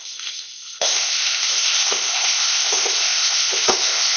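Chicken and onions frying in hot oil in a metal pan. Faint at first, the sizzle jumps up sharply about a second in and stays loud, with a few knocks and scrapes of a steel slotted spoon stirring against the pan.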